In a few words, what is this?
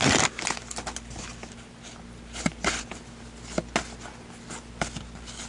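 card pack wrapper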